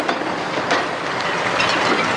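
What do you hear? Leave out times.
Demolition excavators at work: diesel engines running under a continuous crunching, clattering din of concrete being broken and rubble and steel scrap falling, with occasional squeals of metal.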